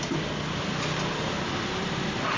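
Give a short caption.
Steady hum of a car heard from inside the cabin while driving, with a few faint light ticks.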